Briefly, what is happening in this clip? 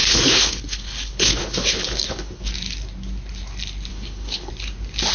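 Paper wrapping around a bundle of candles rustling and crinkling in the hands, a few brief rustles with quiet between them.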